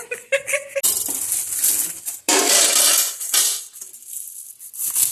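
A plastic bag of raw pork offal rustling and crinkling as it is handled in a stainless-steel bowl in a metal sink, with light clinks of the metal. The rustling is loudest about two and a half seconds in.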